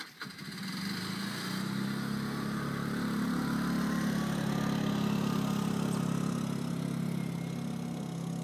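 An engine starts with a brief clatter, then runs steadily. It swells to its loudest about halfway through and eases off a little toward the end.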